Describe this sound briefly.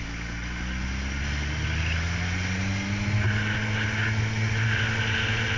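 Vehicle engine running on the road.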